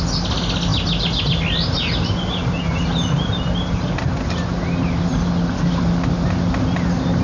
Drava River walk, Maribor, Slovenia - creaking tree and jetski
i stopped to record a creaking tree just above the riverside path, but the recording was quickly dominated by a jetskier flying back and forth and back and forth under the nearby bridge